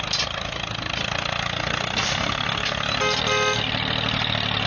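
Tractor engine running steadily, with two short horn toots a little over three seconds in.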